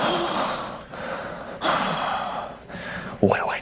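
A man heaving two long, heavy sighing breaths, each about a second, an acted-out sigh of dismay, followed by a short vocal sound near the end.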